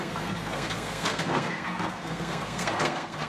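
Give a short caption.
Backhoe loader's diesel engine running with a steady low rumble as its rear bucket digs into loose concrete paving blocks, with several sharp clacks of the blocks knocking together.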